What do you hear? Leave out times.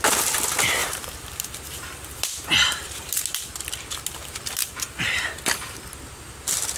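Dry twigs and branches snapping and crackling as they are broken by hand, with the rustle of dry brush being gathered; repeated sharp snaps come in clusters with short quieter pauses.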